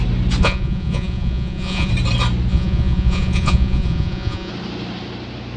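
Aluminium wheel chock on a steel cable clinking and scraping against concrete as it is set at a semi-trailer's tyre, several sharp metallic clinks over the first four seconds. Underneath, the steady low hum of an idling truck engine, which fades away about four and a half seconds in.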